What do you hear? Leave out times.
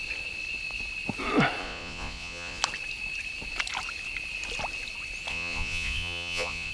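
Muddy marsh water sloshing and splashing as hands grab an arrow-shot curimba fish among the weeds.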